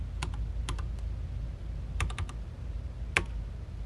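Typing on the Esprit 125C terminal's keyboard: scattered single key clicks, a quick run of four about two seconds in, and one louder keystroke near the end.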